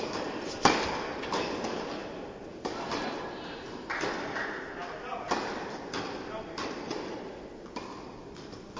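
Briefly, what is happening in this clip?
Tennis ball struck by rackets and bouncing on the court, each knock echoing in a large indoor tennis hall.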